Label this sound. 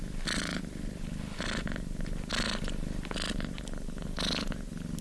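cat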